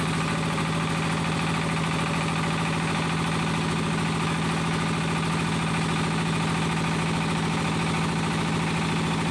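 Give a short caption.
BA02S automatic clay-brick extruding machine running steadily under power, a loud, even engine-like drone with a constant low hum.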